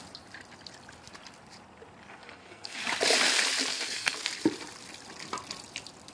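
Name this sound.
water splash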